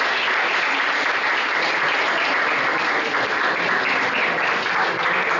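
Audience applauding, a steady dense patter of handclaps.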